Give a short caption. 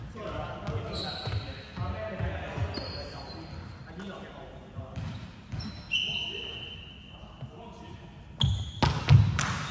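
Indoor volleyball play in a large, echoing sports hall: repeated sharp knocks of the ball being hit and landing, short high squeaks of sneakers on the wooden court, and players calling out.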